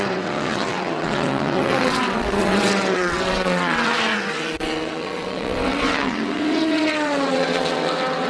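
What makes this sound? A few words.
race car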